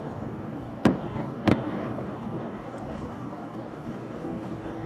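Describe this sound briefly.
Aerial firework shells bursting in a fireworks display.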